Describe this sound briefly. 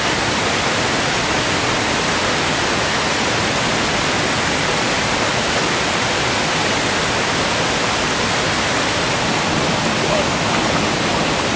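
Steady rush of a forest stream running over rocks, an even hiss that does not change.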